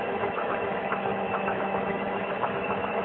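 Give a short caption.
Tractor engine running steadily while it powers a Fliegl push-off trailer's overloading auger, with faint irregular ticks over the hum.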